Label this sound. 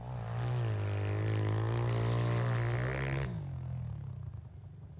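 dirt bike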